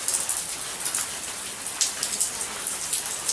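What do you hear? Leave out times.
Steady rain falling, with many small drops ticking on a surface. This is a recorded rain track used as the audible bed of a subliminal, under which affirmations are meant to be hidden.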